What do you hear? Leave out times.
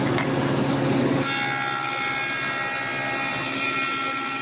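Table saw with a stacked dado head switched on and running.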